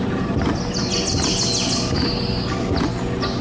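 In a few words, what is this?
pulse generator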